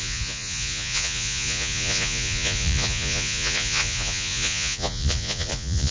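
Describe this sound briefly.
Wood campfire crackling with many sharp pops as a foil-wrapped fish cooks on the burning sticks.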